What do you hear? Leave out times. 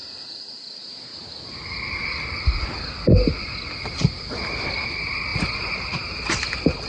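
Footsteps on a leaf-littered forest trail.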